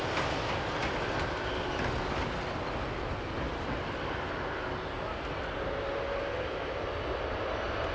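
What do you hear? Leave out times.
Jet engines of a Boeing 747-400 freighter running at taxi power.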